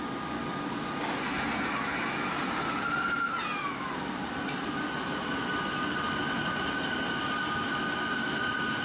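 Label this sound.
electric train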